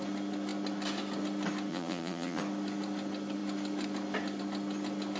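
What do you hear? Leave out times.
Steady hum of a Pago Systems 100 labelling machine running, with a few sharp clicks scattered through it as keys on its control panel are pressed.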